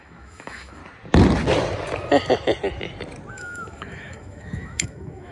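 A firecracker goes off with a single loud bang about a second in, its noise trailing away over the next second or so. A few smaller pops follow, and there is one sharp crack near the end.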